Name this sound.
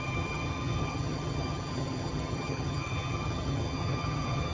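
clamp motor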